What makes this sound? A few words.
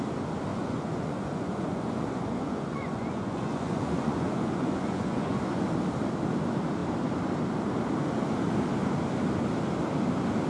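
ambient noise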